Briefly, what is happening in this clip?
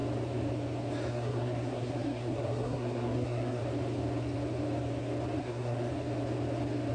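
A steady low mechanical hum with a rush of noise above it, unchanging in level.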